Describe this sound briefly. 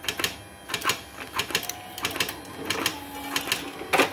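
Home-built automatic cigarette-making machine with a revolver cylinder running as it fills filter tubes with moist kretek tobacco.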